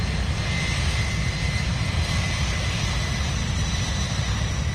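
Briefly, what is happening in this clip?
Jet airliner engines running, a steady rumble with a faint high whine.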